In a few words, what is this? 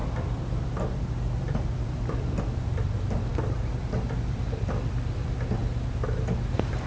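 clock escapement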